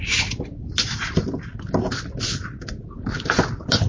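A sheet of printer paper being folded and creased by hand: short soft rustles as the paper slides and bends, with a few sharp crisp clicks as the fold is pressed down, the loudest near the end.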